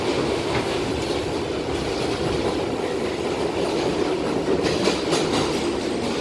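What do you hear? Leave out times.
R62 subway car heard from inside as it pulls out of a station.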